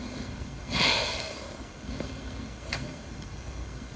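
A person taking one audible breath about half a second in, catching their breath; otherwise near silence, with a faint click about two and a half seconds in.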